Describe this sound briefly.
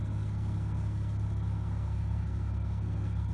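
Cessna 180 Skywagon's six-cylinder Continental O-470 engine and propeller droning steadily, heard from inside the cockpit on final approach.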